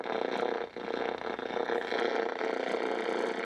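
Static from a 1970 Motorola solid-state AM/FM clock radio's speaker as its dial is turned between stations, with a steady tone running through it and a brief dropout about half a second in.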